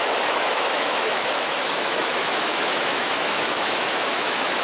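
Steady rushing background noise with two faint ticks, about two seconds in and again near four seconds.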